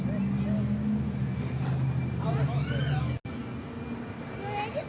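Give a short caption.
Carousel turning.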